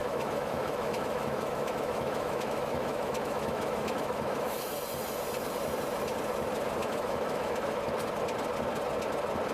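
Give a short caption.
Class 33 (BRCW Type 3) diesel-electric locomotive standing with its Sulzer eight-cylinder diesel engine idling steadily.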